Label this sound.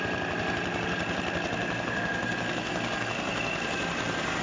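helicopter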